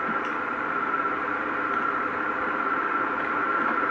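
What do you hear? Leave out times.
Steady hiss with a thin, steady high whine from an old videotape's soundtrack playing through a television speaker.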